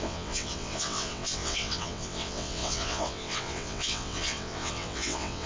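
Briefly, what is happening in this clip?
Eating sounds: metal chopsticks clicking against bowls and small chewing and mouth noises as jajangmyeon and fried sweet-and-sour pork are eaten, coming as scattered irregular clicks over a faint steady low hum.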